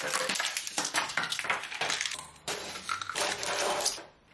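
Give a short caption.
Plastic supplement and pill bottles and small packets being handled, knocked together and set down in a wooden drawer with dividers: a busy, irregular run of clatters, knocks and crinkles.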